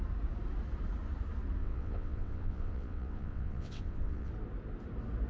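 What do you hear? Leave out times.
Outdoor street ambience: a steady low rumble of traffic.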